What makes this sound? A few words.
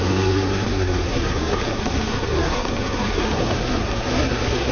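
fire engine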